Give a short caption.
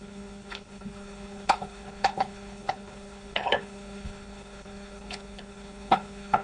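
Wooden rolling pin knocking and clacking on a round wooden rolling board as dough is rolled out.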